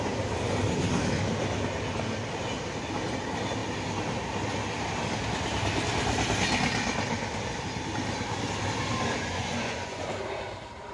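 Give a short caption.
Indian Railways 22619 Bilaspur–Tirunelveli Express passing at speed.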